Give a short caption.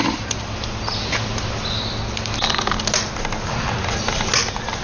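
Electric countertop blender puréeing tomatoes, peppers and herbs into a sauce.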